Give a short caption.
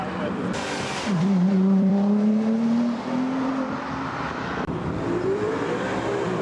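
A line of sports cars pulling away one after another, each engine revving up and climbing in pitch as it accelerates past.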